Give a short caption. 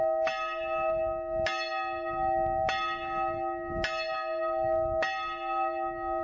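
A small hard-cast-iron church bell, tuned to e'', swung by hand with a rope. Its clapper strikes at a steady, even rate, and each stroke rings on under the next.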